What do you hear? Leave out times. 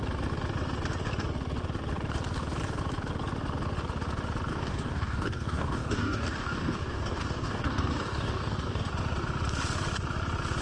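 Enduro motorcycle engine running as the bike is ridden.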